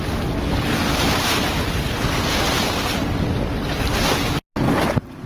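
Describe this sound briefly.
Wind buffeting the microphone over water rushing past a moving boat, a steady hiss that swells in gusts.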